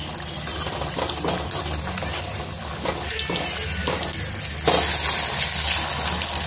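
Batter-coated susiyam balls deep-frying in hot oil in an aluminium kadai, a steady crackling sizzle with scattered sharp pops and clicks as a slotted metal spoon turns them. The sizzle gets louder and hissier about four and a half seconds in.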